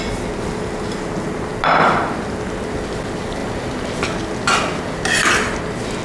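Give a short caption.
Spoon clinking against a plate as roasted vermicelli is scraped off it into a pan of boiling water.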